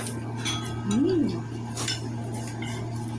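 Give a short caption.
Spoons and forks clinking and scraping against bowls as people eat noodles, with a few short slurps, over a steady low hum.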